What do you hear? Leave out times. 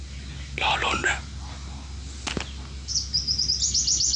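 Birds calling in scrubland, the calls of Chinese francolins lured by a decoy speaker.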